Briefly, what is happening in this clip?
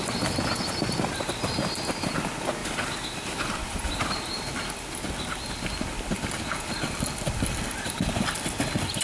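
A horse's hooves cantering on a sand arena, a continuous run of dull hoofbeats.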